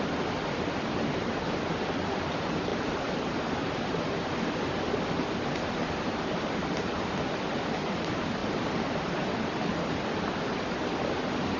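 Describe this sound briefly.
Steady rushing of flowing stream water, an even hiss with no change in level.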